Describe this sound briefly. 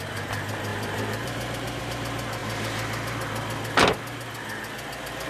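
BMW E92 M3's 4.0-litre S65 V8 idling roughly with a miss and a tick, from an engine found to have metal shavings in its oil filter and believed to have failed bearings.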